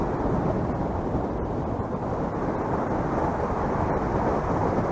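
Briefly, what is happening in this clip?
Steady wind rushing across the microphone, an even, unbroken noise with no separate events.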